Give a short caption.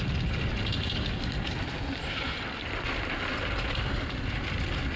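Mongoose Ardor x1 mountain bike riding over a dirt trail: a steady rumble of tyres on dirt and air on the microphone, with rattling clicks from the bike and the leaves and twigs under the wheels.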